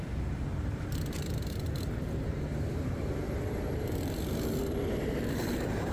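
Steady low rumble of riding a BMX on asphalt: wind on the chest-mounted microphone mixed with the tyres rolling on the road.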